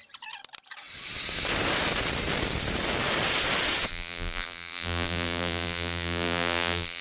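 Handheld angle grinder grinding into a teak block. It starts about half a second in, runs steadily with a couple of brief dips, and stops about six and a half seconds in.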